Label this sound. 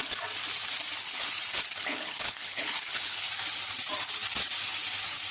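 frying onions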